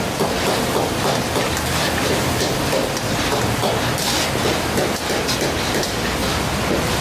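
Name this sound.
frying wok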